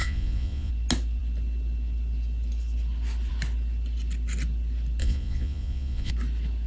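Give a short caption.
Steel watchmaker's tweezers clicking and scraping against an SR920SW silver-oxide button cell and its metal retaining clip as the battery is levered out of a quartz watch movement. The metallic ticks come at irregular intervals.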